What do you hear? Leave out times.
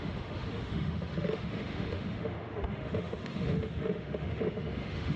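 R32 subway train running along an elevated steel structure: a steady rumble of wheels on rail, with irregular clacks from the track.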